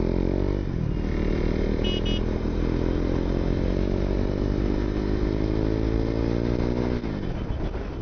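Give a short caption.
KTM Duke 390's single-cylinder engine on its stock exhaust, accelerating hard through the gears.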